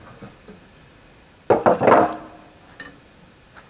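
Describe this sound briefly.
Sticks of kindling and split firewood set one at a time into the steel firebox of a propane-tank wood stove, each piece knocking against the steel and the wood already inside. About ten irregular knocks, some in quick pairs.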